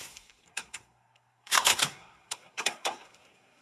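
A series of sharp clacks and knocks at irregular spacing, loudest in two clusters about two and three seconds in. A faint steady hum sits under the second half.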